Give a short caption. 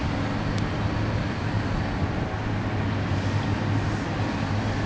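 Steady drone of heavy diesel construction machinery running, with a few faint knocks.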